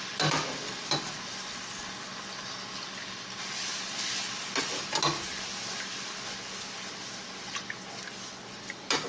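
Pan drippings poured into a butter-and-flour roux in a non-stick skillet, sizzling steadily as it is stirred with a wooden spoon. Utensils knock sharply on the pan about six times.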